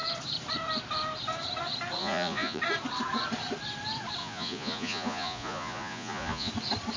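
Chickens clucking, over a high chirping that repeats evenly about four times a second and stops near the end.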